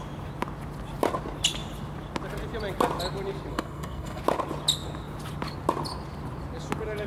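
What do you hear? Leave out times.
Tennis ball struck back and forth with racquets in a baseline rally on a hard court.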